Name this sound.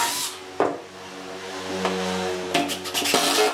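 cordless drill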